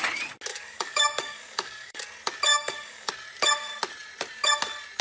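A steady run of short ticks, each with the same brief ringing tone, about three a second, starting shortly after a cut.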